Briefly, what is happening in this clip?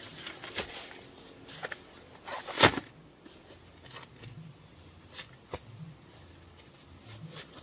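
Rustling and scattered knocks as a backpack and a rolled foam sleeping mat are handled and set down on a split-bamboo floor.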